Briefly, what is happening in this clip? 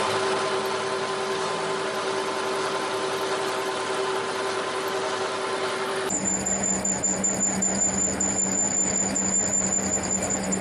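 Metal lathe running, spinning a steel excavator bucket pin between chuck and tailstock centre: a steady machine hum with a held tone.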